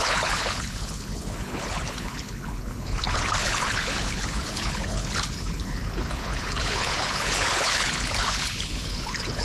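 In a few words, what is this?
sea waves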